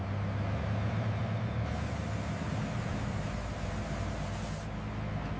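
Battle tank's engine running at rest with a steady low rumble. A hiss joins in about two seconds in and stops about three seconds later.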